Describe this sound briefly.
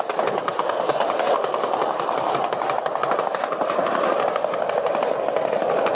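Skateboard wheels rolling steadily and fast over asphalt.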